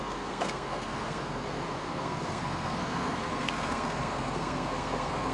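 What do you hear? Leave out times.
Steady engine drone with a constant whine on top, the idling diesel of the mobile boat-lift crane holding the catamaran in its slings.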